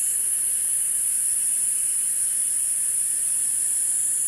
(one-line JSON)
{"title": "成功里, Puli Township, Taiwan - Birds singing and insect sounds", "date": "2016-05-18 12:46:00", "description": "Birds singing and insect sounds\nZoom H2n MS+XY", "latitude": "23.95", "longitude": "120.88", "altitude": "572", "timezone": "Asia/Taipei"}